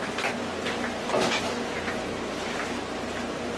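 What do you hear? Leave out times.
Scattered knocks and clicks of kitchen containers and utensils being handled and set down on a countertop.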